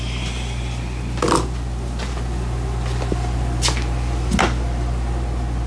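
Steady low hum with two sharp knocks about three seconds apart and a lighter tick between them.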